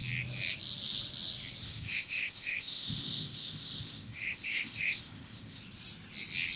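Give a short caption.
A chorus of frogs calling in short, rapidly pulsed bursts, one after another, with a steady high-pitched insect trill behind.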